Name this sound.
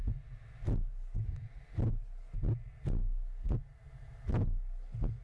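microphone grille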